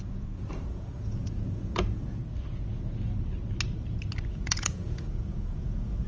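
Plastic spring-loaded double lens cap being handled and pressed onto the front of a Fujifilm conversion lens: a few light clicks, then a sharp double snap about two-thirds through as its spring clips catch the lens rim. A low steady background rumble lies under it.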